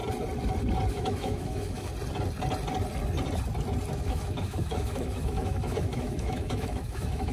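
A small engine running steadily at idle.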